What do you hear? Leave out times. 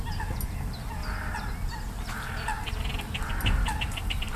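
Great crested grebes calling while mating.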